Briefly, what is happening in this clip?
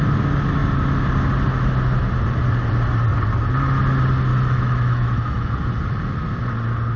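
Motorcycle engine running under way, heard from the bike's own onboard camera.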